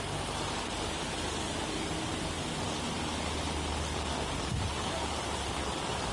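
Heavy rain falling steadily in a continuous hiss. A single dull thump about five seconds in.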